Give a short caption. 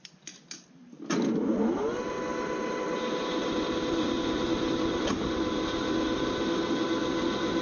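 Takisawa TAL510 engine lathe: after a few clicks.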